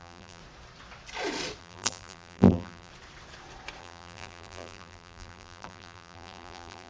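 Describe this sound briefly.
Hand handling on a cardboard-covered workbench.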